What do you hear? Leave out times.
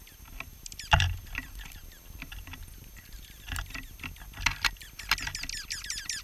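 Dark-eyed junco at a hopper feeder close to the microphone, pecking at seed and shuffling on the metal tray.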